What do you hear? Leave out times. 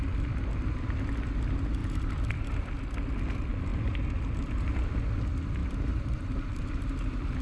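Steady wind rumble on the microphone of a handlebar-mounted camera, with the tyres of an Orbea Alma H30 mountain bike rolling over pavement and dirt track and a few light ticks and rattles from the bike.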